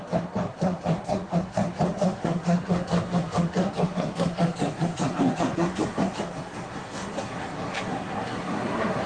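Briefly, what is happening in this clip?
Steam locomotive working hard as it pulls away with a passenger train.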